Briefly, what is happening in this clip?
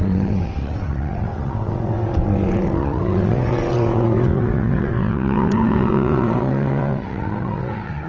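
Car engine revved hard and held at high revs while the tires squeal on the pavement, as in a sideshow burnout.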